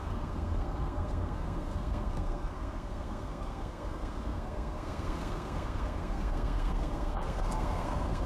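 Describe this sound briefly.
Car driving along a paved road, heard from inside the cabin: a steady low rumble of engine and tyre noise.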